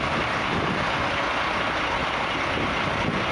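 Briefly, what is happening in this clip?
Steady road traffic noise of trucks and cars passing on a multi-lane road.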